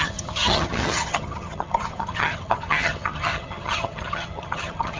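A golden retriever crunching and chewing a slice of raw apple, with a string of irregular short, wet crunches.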